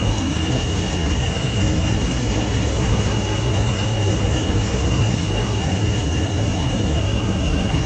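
Class 40 diesel-electric locomotive's English Electric 16-cylinder engine idling: a steady loud rumble with a constant high whistle above it from its turbochargers.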